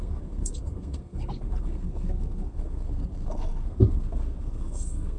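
Cab noise of a DAF truck tractor unit driving slowly: a steady low diesel engine and road rumble, with a single thump about four seconds in and a sharp click near the end.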